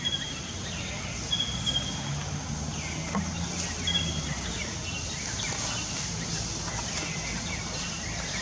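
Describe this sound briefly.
Outdoor background noise.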